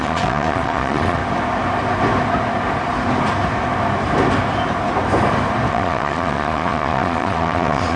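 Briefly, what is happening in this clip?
Running noise inside a JR East E235-series electric train's motor car at speed: a steady hum from the running gear.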